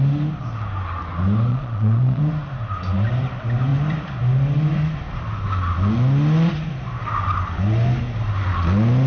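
Small kit car driven hard in tight circles, its engine revving up and down about once a second while the tyres squeal and skid.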